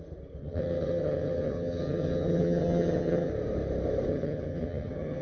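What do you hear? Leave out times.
Honda scooter engine running as it is ridden along a street.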